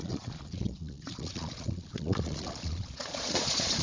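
Legs wading through shallow, muddy paddy water, sloshing step by step. About three seconds in it turns into heavier, louder splashing as the water is churned up.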